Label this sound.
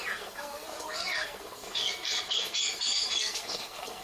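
parrot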